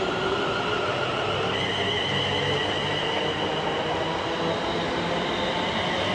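A London Northwestern Railway Class 350 Desiro electric multiple unit running along the platform, its traction motors giving a steady whine of several tones over the rumble of the train. The whine shifts in pitch about a second in.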